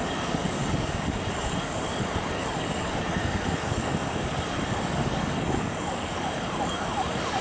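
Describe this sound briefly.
Airbus A330-300 jet engines at takeoff thrust: a steady, loud roar with a faint high whine running through it.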